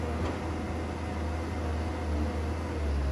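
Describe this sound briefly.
Caterpillar 320B excavator's diesel engine running steadily under hydraulic load as the machine swings.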